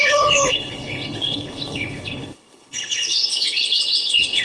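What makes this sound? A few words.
cat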